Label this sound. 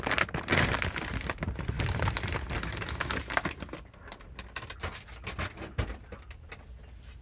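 plastic bag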